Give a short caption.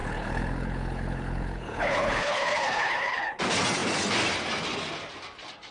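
Truck engine running and revving.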